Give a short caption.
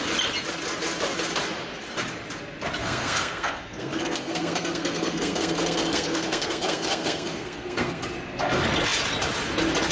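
Automatic single-wire chain link fence machine running, weaving wire mesh: a steady hum under a dense, rapid clatter of metal parts.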